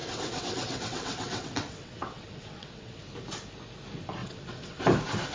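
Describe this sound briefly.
A carrot being grated on a handheld metal box grater.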